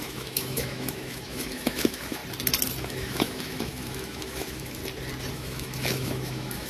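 Scissors snipping and plastic parcel wrapping crinkling as a courier package is cut open by hand: a scatter of small clicks and rustles, busiest about one and a half to two and a half seconds in, over a low steady hum.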